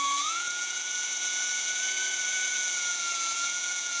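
Pneumatic cut-off tool with a thin abrasive wheel running at speed with a loud, steady high whine while cutting braided stainless-steel AN hose. The pitch dips briefly about half a second in, then holds level.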